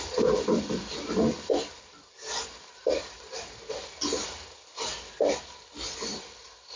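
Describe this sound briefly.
Wooden spoon stirring and scraping diced chicken around a non-stick wok in quick, irregular strokes, with the meat sizzling over high heat.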